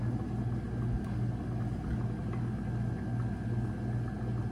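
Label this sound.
hum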